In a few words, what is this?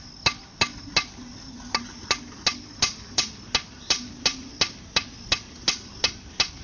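hammer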